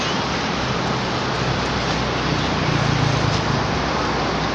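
Steady outdoor background noise: a continuous hiss with a low rumble that swells slightly about three seconds in.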